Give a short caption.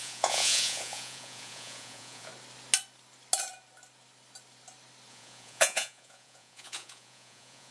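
Metal cooking pots and a lid clinking and knocking on a gas stove. There are several sharp metal knocks.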